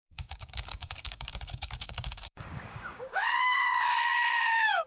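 A puppy's long, high howling cry, held steady for nearly two seconds and dropping in pitch at the end, after some soft rustling and clicks. Near the end a gull's loud, wavering screeching calls break in, the loudest sound here.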